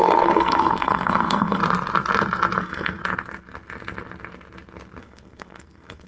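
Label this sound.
drink pouring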